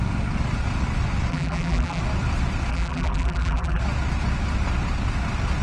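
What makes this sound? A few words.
construction machinery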